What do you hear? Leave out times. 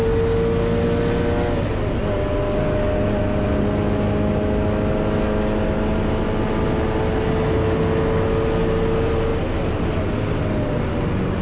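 Mazda MX-5 NB 1.8's four-cylinder engine at high revs, heard from inside the cabin, its note climbing steadily under throttle.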